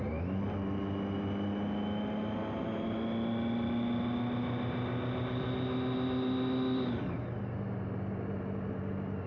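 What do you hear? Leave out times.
BMW K1200R inline-four on its stock exhaust, under way.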